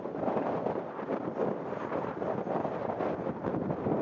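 Strong, gusty wind blasting across the microphone: a loud, continuous rush that rises and falls with the gusts.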